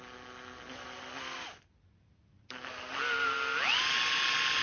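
Cordless drill with a small bit, about 2.5 mm, drilling a hole through an LED light bulb's body. There is a short run that stops just under one and a half seconds in. A second run follows, and its motor whine climbs in two steps to full speed and holds steady.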